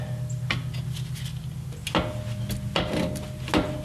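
Metal clanks as a steel adjustable track bar is worked into the axle-side bracket of a Jeep Cherokee XJ's front axle: four sharp knocks, roughly a second apart, over a steady low hum.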